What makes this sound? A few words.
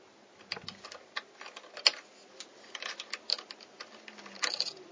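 screwdriver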